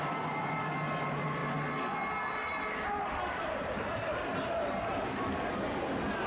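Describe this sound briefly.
Live basketball game in an echoing gym: a loud, busy mix of players' and spectators' voices.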